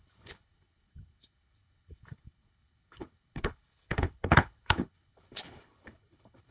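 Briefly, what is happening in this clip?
Scattered light taps and knocks of tools and fret wire on the bass neck and wooden workbench during fretting.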